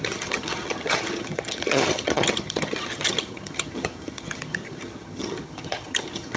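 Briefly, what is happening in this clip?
Packaging being cut and torn open with a knife: scattered clicks and crinkling.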